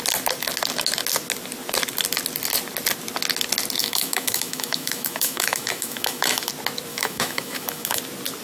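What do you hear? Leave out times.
Clear cellophane hard-candy wrapper crinkling and crackling as fingers unwrap the candy and flatten the wrapper. The crackles come in irregular runs.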